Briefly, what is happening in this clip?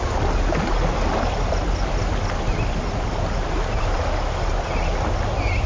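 Sea waves washing gently on the shore.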